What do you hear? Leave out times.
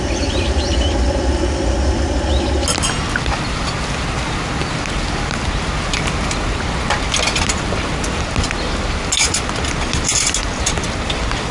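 Tongs and a ladle clicking and knocking against a frying pan and small bowls as noodles are served out, a scatter of short sharp clinks over a steady outdoor background hiss.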